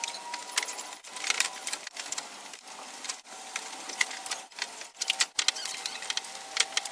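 Scattered light clicks and knocks of plastic and metal as a replacement radiator is worked down into place against the A/C condenser and its plastic clips.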